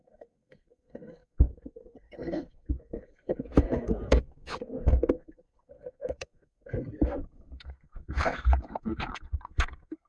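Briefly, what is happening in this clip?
Irregular splashing, scraping and knocking as a speared fish and the steel spear shaft are handled in shallow river water close to the camera. Sharp clicks and knocks are scattered among bursts of water noise.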